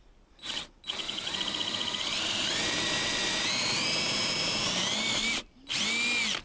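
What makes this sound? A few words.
drill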